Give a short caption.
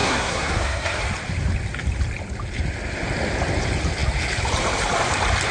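Ocean surf.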